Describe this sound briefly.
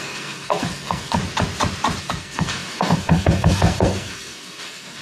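A knife chops cilantro on a wooden cutting board.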